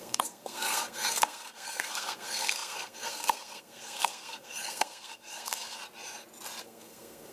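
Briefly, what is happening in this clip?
A chef's knife dicing a yellow bell pepper on a wooden cutting board: quick runs of knife strikes against the board, broken by short pauses.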